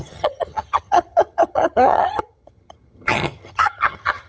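A domestic cat making a rapid string of short vocal calls, several a second and bending in pitch, then a pause and a second, shorter string near the end.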